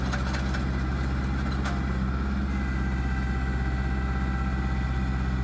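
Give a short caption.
Farm tractor engine running steadily at one unchanging speed, a constant low drone, while its front loader carries and lifts a hay bale.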